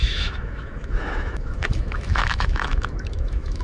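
Wind rumbling on the microphone, with light water splashing and sloshing from a hooked fish being played and brought to a landing net in shallow water, with scattered crackles around the middle.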